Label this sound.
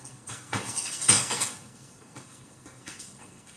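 dishes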